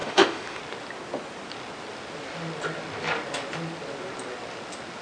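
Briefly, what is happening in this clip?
Sharp plastic clicks and knocks from CISS cartridges being pressed down to seat in an Epson Stylus S22 printer's carriage and from the plastic parts being handled.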